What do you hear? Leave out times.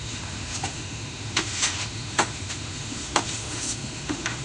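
Pool balls and cue clicking and knocking: a handful of scattered sharp clicks.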